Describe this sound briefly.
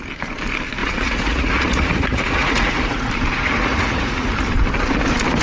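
A 2022 Nukeproof Dissent Comp downhill mountain bike running fast down a dirt and rock trail. Tyres rush over the ground with wind rumbling on the helmet or chest camera, and the chain and frame clatter with many sharp clicks and knocks over the bumps.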